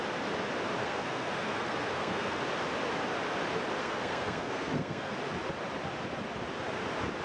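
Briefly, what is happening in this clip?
Steady rushing of Niagara Falls, a continuous even roar of falling and churning water, with some wind on the microphone.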